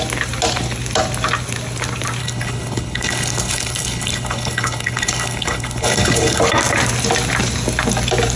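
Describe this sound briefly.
Ripe plantain pieces deep-frying in hot oil: a steady sizzle with scattered sharp pops and taps as the golden pieces are lifted out with a wire skimmer.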